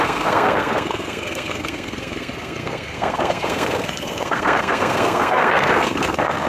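Dirt bike engine running under way, close up. The throttle eases off about one and a half seconds in, then opens up again and the engine is loudest about five and a half seconds in.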